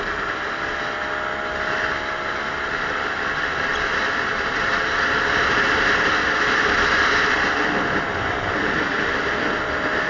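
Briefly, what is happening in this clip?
Suzuki Let's 4 50cc scooter under way.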